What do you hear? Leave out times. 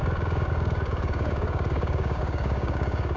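An engine running steadily, with a rapid, even firing pulse and a strong low hum.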